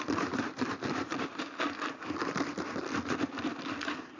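Ice and salt rattling hard inside a plastic jar shaken fast by hand, a rapid, continuous clattering, dying away near the end. It is the salt-and-ice freezing mix chilling a bag of milk and cream into ice cream.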